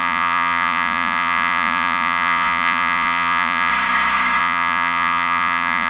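Diesel engine running steadily at an even pitch, with a light regular pulse in its low hum.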